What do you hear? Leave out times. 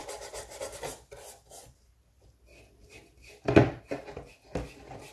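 Toothbrush scrubbing a metal signal-lamp housing in a plastic tub, lifting paint softened by paint remover: quick back-and-forth strokes in two long runs, with one sharp knock between them.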